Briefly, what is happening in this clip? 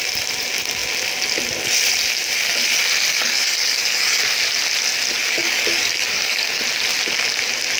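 Crushed ginger and garlic sizzling in hot mustard oil in a kadai, stirred with a wooden spatula.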